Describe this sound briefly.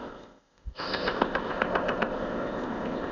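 Japanese pygmy woodpecker at its freshly dug nest hole.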